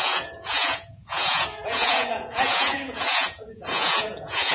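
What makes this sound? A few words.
crosscut saw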